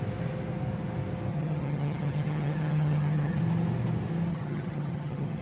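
A steady low mechanical hum with a faint constant whine, swelling slightly about three seconds in.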